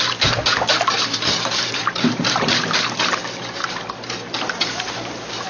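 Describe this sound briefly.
Irregular clicking and scraping of kitchen utensils, with liquid sloshing and pouring.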